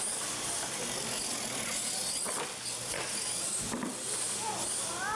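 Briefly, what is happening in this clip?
R/C monster truck running on a concrete floor, its high motor and gear whine coming and going with the throttle, with occasional knocks from the truck. Crowd chatter runs underneath.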